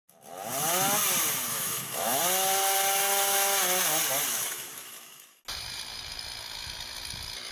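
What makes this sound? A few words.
chainsaw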